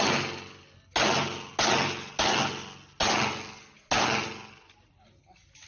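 Seven 9mm pistol shots from a Glock 17: a quick pair, then five more spaced about half a second to a second apart, each trailing a short echo.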